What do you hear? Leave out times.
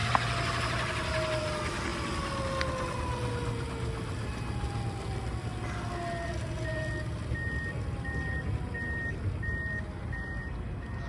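ALIGN TB70 electric RC helicopter's main and tail rotors and motor spooling down after landing: several whines fall slowly in pitch and fade.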